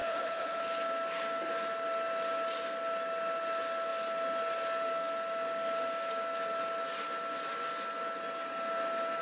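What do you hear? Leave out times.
Vacuum cleaner running steadily with a whine, sucking up broken windshield glass particles.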